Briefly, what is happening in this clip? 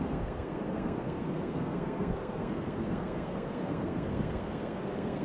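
Steady rush of river water from the riffle ahead and water moving around the pontoon boat's inflatable tubes.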